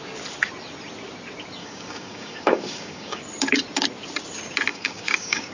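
Sharp metallic clicks and taps from a screwdriver and Phillips screws as the bearing retainer plate is screwed down on a Bosch water-cooled alternator's rear housing, starting after a couple of quiet seconds and coming quicker and irregular in the second half.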